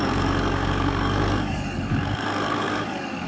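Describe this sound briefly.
Kubota tractor's diesel engine running.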